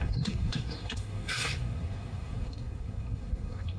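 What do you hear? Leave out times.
Cooking sounds at a wood-fired stove.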